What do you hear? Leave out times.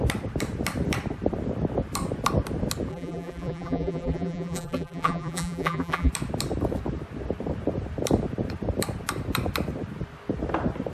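Turning tool cutting into a rough log spinning on a wood lathe: a continuous rough cutting noise with frequent sharp clicks and knocks.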